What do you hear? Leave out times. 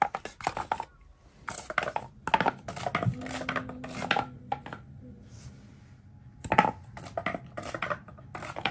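Light cardboard pieces clicking and tapping against a hard floor in several short clusters of quick knocks.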